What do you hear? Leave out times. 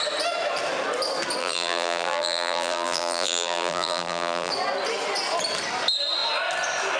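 Live basketball game in a large sports hall: voices call and shout in the hall's echo while the ball bounces and shoes squeak in short high chirps on the court.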